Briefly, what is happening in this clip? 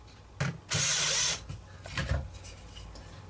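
Cordless drill-driver driving long screws into wood in short bursts.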